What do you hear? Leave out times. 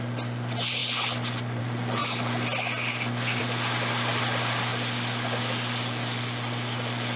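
A few clicks and rustles of tweezers and handling.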